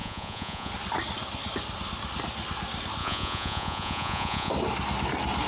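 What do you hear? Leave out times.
Single-cylinder diesel engine of a two-wheel power tiller running with a fast, even chugging.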